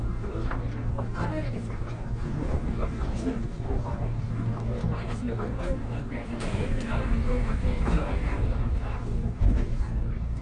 subway, tokyo - night train
from Kamiyacho to Ueno station
Minato, Tokyo, Japan